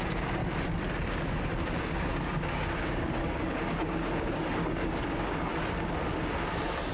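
Ryko SoftGloss XS 2.0 car wash's soft-cloth brushes scrubbing the car's doors and side windows: a dense, steady spatter of wet cloth and water against the body, muffled through the car, with a low hum underneath. The noise drops off sharply about six and a half seconds in.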